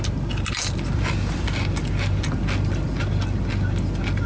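Close-miked chewing with small wet mouth clicks and smacks, and a sharper double click a little under a second in. A steady low hum sits under it.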